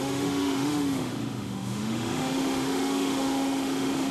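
Rock crawler's engine running as the rig climbs the hill. Its note dips about one and a half seconds in as the throttle eases, then comes back up and holds steady.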